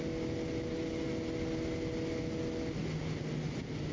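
Suzuki GSX-S750 inline-four engine running at highway speed with a steady note, under a heavy rush of wind on the onboard microphone. About three seconds in, the engine note drops as the throttle eases off and the bike slows.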